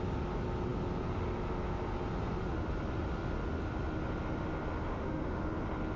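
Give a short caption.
Yamaha R15 M's single-cylinder engine running at a steady high pitch at sustained high speed, under heavy wind noise.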